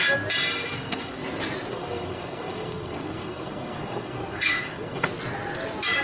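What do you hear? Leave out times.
A metal spatula knocks and scrapes on a large iron tawa as a paratha is flipped and pressed.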